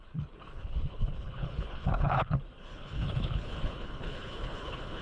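Sea surf and water splashing close to the microphone, with wind buffeting it; louder splashes come about one and a half seconds in and again near the end.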